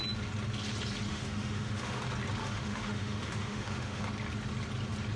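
Potato fries deep-frying in a pot of oil: a steady sizzle with scattered small crackles, the oil too hot by the cook's own account. A steady low hum runs underneath.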